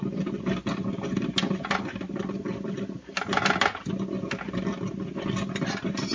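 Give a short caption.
Soft, scattered clicks and scrapes of crab cake mixture being scooped and shaped onto a metal pizza pan.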